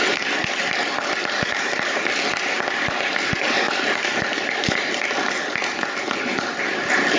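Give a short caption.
Audience applauding in a hall.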